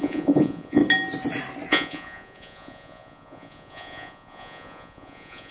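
Metal spoons and chopsticks clinking against ceramic bowls while eating: a few sharp clinks, each ringing briefly, between about a half and two seconds in.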